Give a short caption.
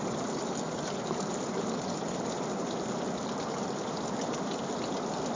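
Water trickling steadily down the icicles of a partly frozen mountain spring.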